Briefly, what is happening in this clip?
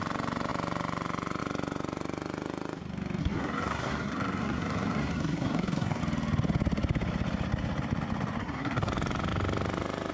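Diesel engine of a modified Sears Suburban garden tractor clattering as it runs and winds out while being driven. The sound jumps abruptly a few times where separate clips are cut together.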